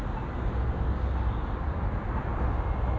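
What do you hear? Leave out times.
Car driving on city streets.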